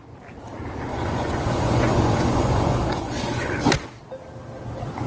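A lob wedge strikes a golf ball once on a short 40-yard pitch: a single sharp, crisp click about three and a half seconds in, over steady outdoor background noise.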